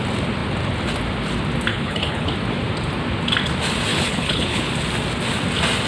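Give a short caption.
Tap water running steadily and splashing into a sink.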